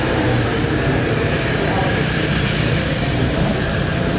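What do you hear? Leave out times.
Indistinct chatter of many people over a steady low hum.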